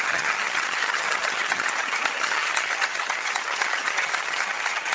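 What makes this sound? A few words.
audience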